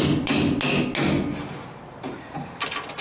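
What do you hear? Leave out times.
Hand tools knocking and clinking against the steel engine-mount brackets: irregular sharp metal knocks in small clusters.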